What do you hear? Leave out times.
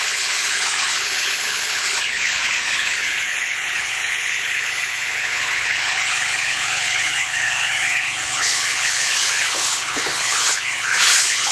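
Engine-driven 580 Gutter Super Sucker vacuum running steadily, with a loud rush of air drawn in through its corrugated hose as it sucks up dirt and debris.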